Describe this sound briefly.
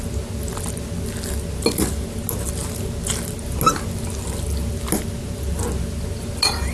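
Close-miked eating sounds.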